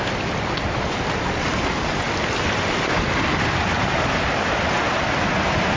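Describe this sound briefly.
Tsunami floodwater rushing and churning through town streets and around buildings.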